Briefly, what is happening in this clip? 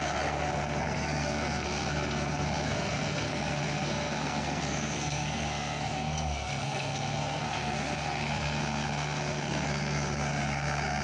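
Doosan DX55 mini excavator's Yanmar 4TNV four-cylinder diesel engine running steadily under load as its dozer blade pushes soil.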